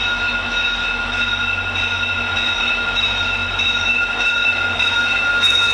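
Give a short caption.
VIA Rail F40PH-2 diesel locomotives and passenger coaches rolling slowly past at close range as the train pulls in for a station stop.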